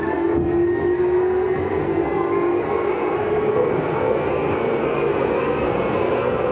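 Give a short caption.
Tokyu 8500 series electric train accelerating away from a station, heard from inside the car.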